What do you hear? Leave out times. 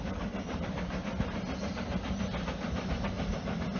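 Steam train on a mountain railway: running noise heard from aboard an open-windowed carriage.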